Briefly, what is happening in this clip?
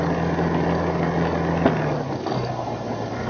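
Snowmobile engine running at a steady cruising speed.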